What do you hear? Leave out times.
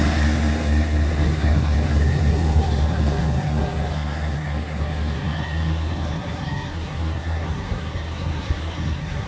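Trains at a station platform. A diesel multiple unit's engines drone steadily.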